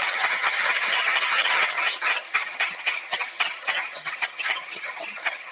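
Audience applauding, many hands clapping at once, loudest at first and then slowly dying down.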